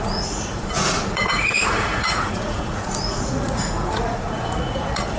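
Metal spoon clinking and scraping against a bowl while mashing a wet wood-apple (kodbel) mixture: a quick cluster of clinks about a second in, and one more near the end.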